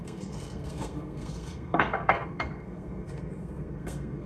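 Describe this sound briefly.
Kitchen utensils clinking against bowls and a waffle iron as the iron's plates are greased and batter is scooped from a stainless steel bowl.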